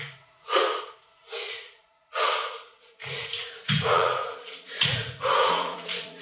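A woman breathing hard during burpees: quick, sharp exhales and gasps, about a dozen of them at an uneven pace of roughly one every half second to second.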